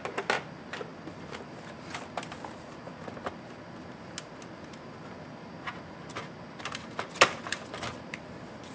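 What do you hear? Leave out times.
Scattered light clicks and taps as the laptop's plastic case is handled.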